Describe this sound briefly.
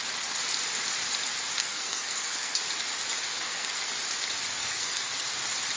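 Heavy rain pouring steadily in a thunderstorm.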